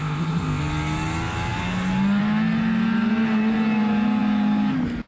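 Snowmobile engine running under way, heard from the rider's seat. Its pitch rises as it speeds up about two seconds in, then holds steady until the sound cuts off abruptly near the end.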